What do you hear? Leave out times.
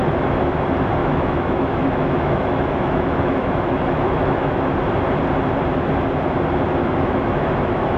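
Steady cabin noise of a Boeing 737-800 in flight: an even rush of airflow and engine drone with a few steady low hums underneath.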